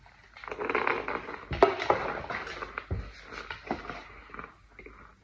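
A white pressed powder brick being pushed and rolled into a tray of loose scented powder: dense soft crunching and swishing, with a sharp crack about one and a half seconds in, then lighter scattered crackles.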